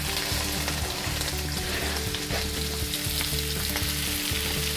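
Broccoli florets frying in olive oil in a hot pan: a steady sizzle with scattered small crackles.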